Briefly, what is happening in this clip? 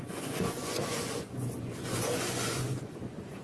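Cardboard boxes being handled and shifted against the body, with scraping, rustling and sharp knocks of the cardboard.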